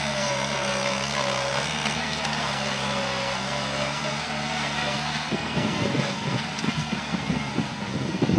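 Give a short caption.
Kubota farm tractor's diesel engine running steadily under load while pulling a disc plow through dry soil.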